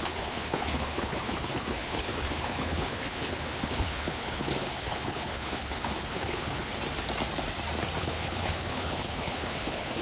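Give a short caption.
Small hailstones falling steadily onto turf and paving: a dense, even patter of countless tiny impacts.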